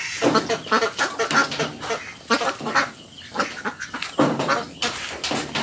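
A flock of domestic ducks quacking in many short, irregular calls.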